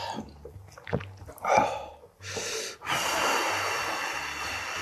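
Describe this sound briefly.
A person eating hot stew up close.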